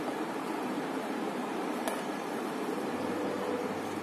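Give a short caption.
Steady, even rushing background noise, like a fan running.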